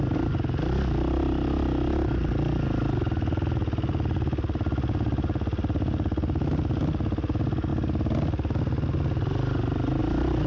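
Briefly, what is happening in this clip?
Off-road dirt bike engine running close up.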